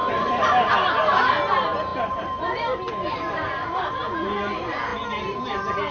BiHu Park, Taipei City - Poets recite
The Taiwan famous poet reciting, Opening Event
Zoom H2n MS+XY
14 September 2014, ~15:00